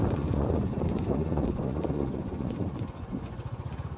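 Vehicle engine running with a steady low throb while travelling along a rough dirt road.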